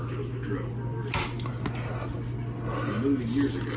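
Glossy chrome trading cards being handled, with one sharp click about a third of the way in, over a low steady hum.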